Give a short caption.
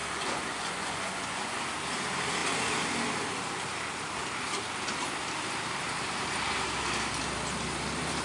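Heavy Hino trucks running through a railway level crossing: diesel engines and tyre rumble swell and fade as each truck passes.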